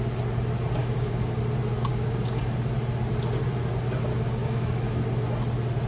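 A steady low hum of background noise, with a few faint ticks and the liquid sound of sweet and sour sauce being poured into glass canning jars.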